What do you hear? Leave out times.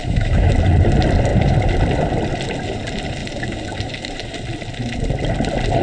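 Scuba regulator exhaust bubbles heard underwater.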